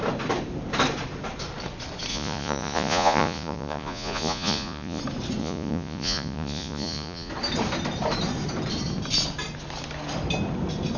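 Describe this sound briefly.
Indistinct voices with scattered clinks of cutlery and dishes in a restaurant, over a steady low hum.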